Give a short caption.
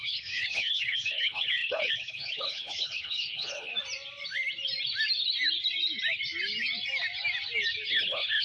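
Dense chorus of many caged green leafbirds (cucak ijo) singing at once: a steady, unbroken wall of overlapping high chirps, trills and whistles.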